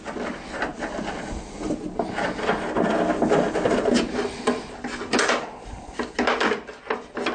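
Screwdriver undoing the screw that holds the support cable on a 1988 Ford Bronco tailgate: scraping and rubbing of metal parts, with a run of sharp clicks and clinks in the second half.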